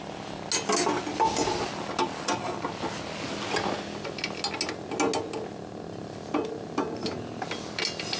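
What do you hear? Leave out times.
Scattered light metallic clicks and clinks of bolts, washers and a steel motorcycle cover bracket being handled and fitted by hand, in short clusters with pauses between.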